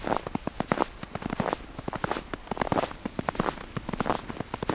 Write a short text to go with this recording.
snow walk, the city, the country & me: january 6, 2016